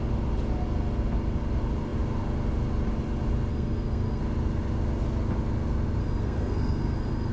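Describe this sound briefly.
Singapore MRT train heard from inside the carriage, running into a station and slowing: a steady low rumble of the wheels on the rails under an even hum.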